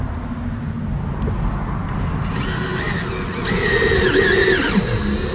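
Cordless drill driving screws, its motor whining in two runs about two and three and a half seconds in, the second louder, with the pitch dipping under load.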